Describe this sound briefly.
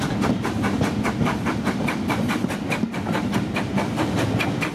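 Steam-hauled heritage passenger train running at speed, heard from an open carriage window.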